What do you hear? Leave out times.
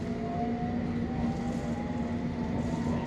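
Inside a London Underground Circle Line carriage (S7 Stock): steady rumble of the train running, with a constant low hum.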